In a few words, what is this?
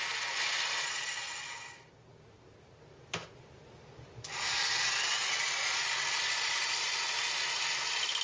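reciprocating saw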